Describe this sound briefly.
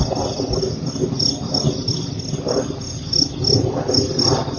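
Crickets chirping faintly, a quick, even run of high chirps that keeps going, with low rustling and handling noise underneath.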